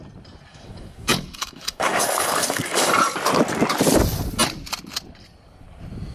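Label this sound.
shotgun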